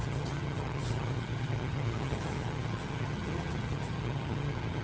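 Steady low hum of background noise, with a few faint soft clicks.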